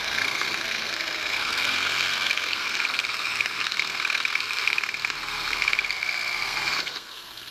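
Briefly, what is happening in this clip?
Electric drill with a large twist bit boring into a spot weld on a steel idler pulley.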